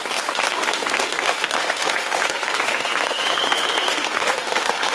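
Audience applauding steadily at the end of a stage number, with a thin high whistle held for about a second around three seconds in.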